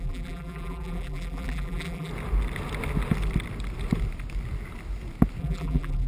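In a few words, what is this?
skis in snow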